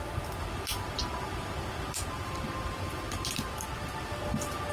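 A handful of faint, sharp clicks over near silence, from eating sticky melted candy out of a small plastic cup held at the mouth. The two clearest come about one and two seconds in, followed by a quick little cluster a bit after three seconds.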